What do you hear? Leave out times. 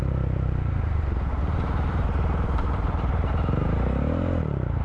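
Bajaj Dominar 400's single-cylinder engine through a resonator in place of the catalytic converter and an Akrapovic slip-on muffler, heard while riding.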